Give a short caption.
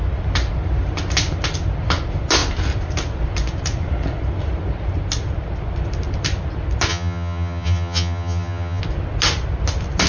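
Burning firewood crackling, with irregular sharp pops and snaps, a few loud ones close together, over a steady low rumble.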